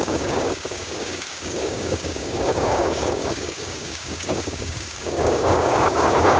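Heavy rain and wind of a tropical storm, a loud rushing noise with a low rumble underneath that swells in surges at the start and again near the end.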